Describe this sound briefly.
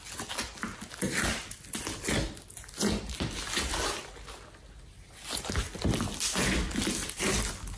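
Glossy slime mixed with clay and floam being pressed, stretched and folded by hand: a run of irregular sticky crackles, pops and squelches, broken by a few short pauses.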